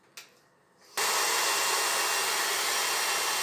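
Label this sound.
hair dryer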